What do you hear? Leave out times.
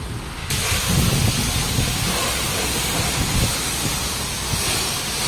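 High-pressure washer lance spraying water onto a car's body.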